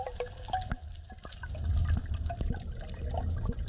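Underwater sound recorded in the water: a low bubbling rumble from a scuba diver's exhaled bubbles, which swells about halfway through, with scattered sharp clicks and a few short squeaks.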